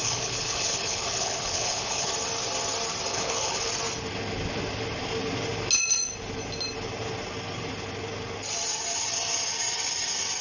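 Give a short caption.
Electric arc welding on steel pipe, sizzling steadily in long runs broken by a few short pauses.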